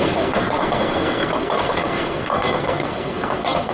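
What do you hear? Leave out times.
Sea snails cooking in a wok of bubbling sauce, sizzling while a wooden spoon stirs them, with many short clicks and knocks as the shells and spoon hit the metal pan.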